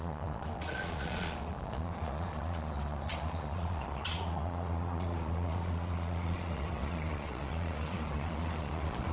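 A motor running with a steady low hum, with a few sharp clicks about three and four seconds in.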